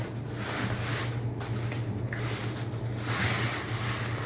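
Bubble wrap rustling and crinkling as it is pulled and unwound off a fishing rod, in several bursts of about a second each.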